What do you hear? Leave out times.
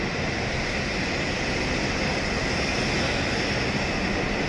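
W7 series Shinkansen train pulling out and gathering speed, its running noise and whine growing steadily louder as the cars pass.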